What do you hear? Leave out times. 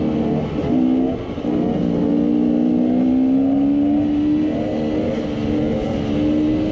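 Enduro dirt bike engines running at mid revs, the pitch holding and slowly climbing, broken by a few brief throttle cuts, with wind noise on the microphone.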